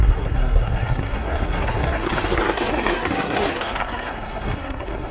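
Homemade wooden go-kart on wooden wheels rolling down a gravel road: a rough, crunching rumble that grows loudest as it passes close, about two and a half to three and a half seconds in, then eases off.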